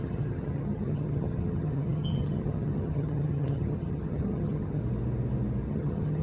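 Steady low hum, with a few faint light clicks.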